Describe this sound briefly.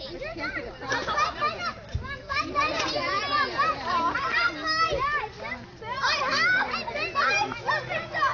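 A group of children talking and calling out at once, many voices overlapping.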